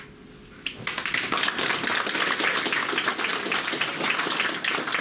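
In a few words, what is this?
audience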